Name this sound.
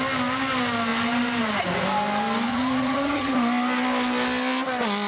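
race car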